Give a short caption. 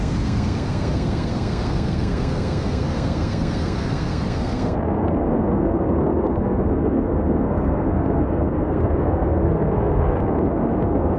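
Northrop Grumman GEM 63XL solid rocket booster firing in a horizontal static test: a continuous, steady roar of rocket exhaust.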